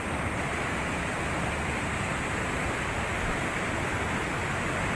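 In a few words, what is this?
river rapids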